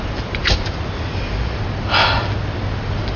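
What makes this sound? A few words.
fire lighting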